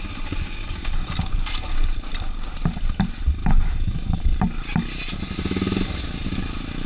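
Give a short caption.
Yamaha XTZ 125 single-cylinder four-stroke dirt bike, fitted with an aftermarket Protork exhaust, running on a rough dirt trail, with knocks and rattles from the bike jolting over bumps.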